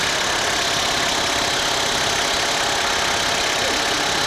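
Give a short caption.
Pneumatic impact wrench hammering without a break on a bolt in a manual transmission case.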